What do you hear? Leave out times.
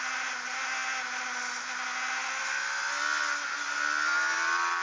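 Suzuki GSX-R600 inline-four race engine heard from an onboard camera on the bike, with wind rushing past.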